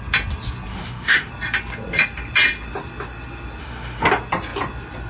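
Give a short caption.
Metal clinks and clanks as an aftermarket traction bar (front cross member) is lined up against the car's underside and its bolts are started.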